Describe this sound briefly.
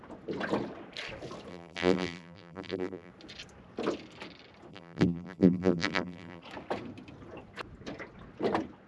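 Irregular knocking and handling noises in a small aluminium fishing boat as a northern tiger squid is brought aboard.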